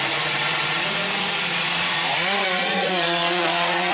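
Two-stroke 116 cc underbone drag bike engines held at high revs on the start line with a steady buzzing drone; about two seconds in the pitch wavers and climbs as the bikes launch and accelerate away.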